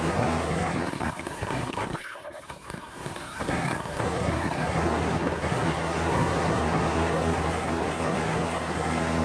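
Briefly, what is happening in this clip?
Cessna 172's piston engine and propeller running steadily in flight, a constant hum over a steady hiss.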